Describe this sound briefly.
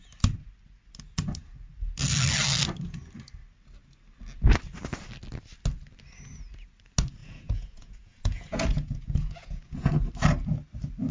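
Hands handling a plastic toy capsule ball, with scattered clicks, knocks and rustles as its sealing band is picked at and peeled off.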